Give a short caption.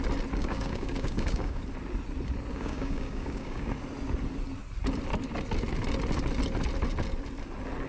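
Hardtail mountain bike, an On-One Scandal, riding a dirt singletrack: steady tyre noise on dirt and gravel with many small clicks and rattles from the bike over bumps.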